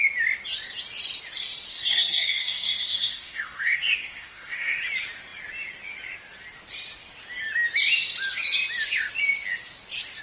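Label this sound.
bird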